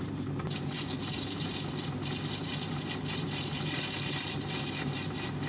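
Myford ML7 hobby lathe running with a steady hum while the turning tool cuts phosphor bronze, a fine hissing cut noise from about half a second in. Near the end the cutting noise stops and the running sound changes.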